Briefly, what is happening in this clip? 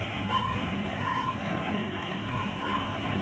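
Several police motorcycles running at low speed in a close-formation slow-riding drill, their engines a steady low rumble.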